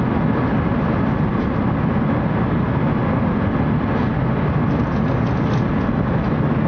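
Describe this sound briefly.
Steady cabin noise inside a 700 series Shinkansen car while the train runs: an even rumble and rush with a faint steady whine above it, and a few faint clicks.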